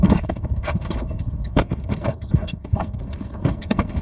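Irregular metal clanks, knocks and rattles from an electric oven's sheet-metal casing and back panel being handled and pulled apart, with a short high metallic ping about two-thirds of the way in.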